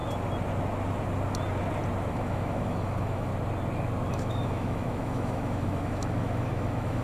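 Steady low outdoor rumble with a light hiss and a few faint high ticks.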